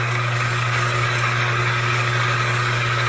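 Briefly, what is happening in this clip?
Milling machine spindle running with a steady hum while a two-flute end mill is plunged deep into aluminum in pecks to clear the chips. The cutter squeals at times.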